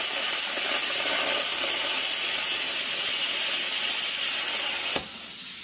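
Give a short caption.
Lotos LTP8000 plasma cutter cutting quarter-inch steel at 80 amps.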